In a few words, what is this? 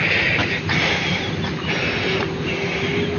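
insects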